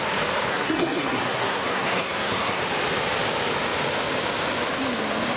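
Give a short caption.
River water rushing over rapids at a fish ladder, a steady, even roar of whitewater.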